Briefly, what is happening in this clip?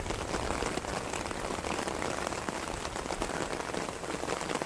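Steady rain falling on garden plants and waterlogged ground: an even hiss made of many small drop ticks.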